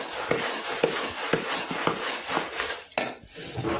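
A metal spatula stirring and scraping a thick, grainy adadiya mixture of roasted urad flour in a steel pot, with many small clicks of metal on steel. A sharper knock comes a little after three seconds, then the stirring briefly drops away.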